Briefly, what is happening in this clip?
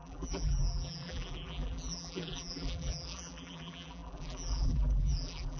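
A small bird chirping: short falling chirps, mostly in quick runs of three, repeated several times. Low rumbles come in underneath.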